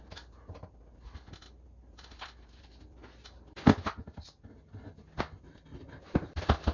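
Handling sounds of wooden door trim being glued and fitted: small scattered clicks, a louder knock about halfway, and several sharp knocks near the end as the primed wooden head casing is set onto the side casings.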